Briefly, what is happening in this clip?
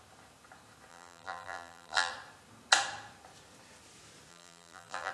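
Screwdriver and small metal fittings clinking against a wooden sewing-machine drawer part's metal bracket: several sharp, short clinks at uneven intervals.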